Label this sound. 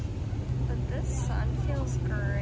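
bus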